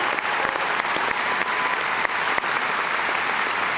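Large concert audience applauding, a dense, steady clapping.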